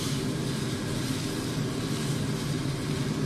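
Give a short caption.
Beef steak and garlic cloves sizzling in oil in a frying pan, a steady hiss over a steady low mechanical hum.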